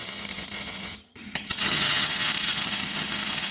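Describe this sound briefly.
MIG welder arcing on a steel handle in a series of crackling bursts, some long and some short tack-like ones in quick runs, with the welder's steady hum between them.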